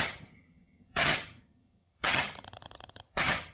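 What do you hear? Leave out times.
Claw hammer striking a chocolate-coated ice cream bar on a plastic cutting board, about two dozen sharp blows that crush the bar and crack its chocolate coating.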